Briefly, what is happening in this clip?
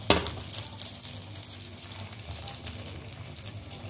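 Breaded chicken and vegetable cutlets shallow-frying in hot oil in a pan: a steady crackling sizzle.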